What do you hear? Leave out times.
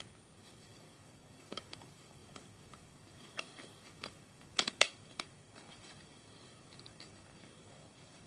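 A soft TPU inner case and a hard plastic outer shell of a phone case being handled and pressed together: scattered small plastic clicks and taps.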